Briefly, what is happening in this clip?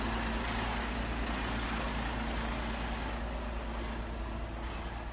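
Mercedes-Benz semi-trailer truck rolling slowly past at close range, its diesel engine running with a steady low rumble over tyre and road noise.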